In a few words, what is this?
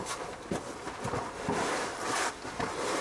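footsteps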